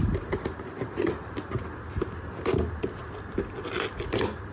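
Cardboard gift box being opened by hand: about five sharp knocks and clicks, with scraping and rustling between them, as the cardboard flaps are pushed and pried open.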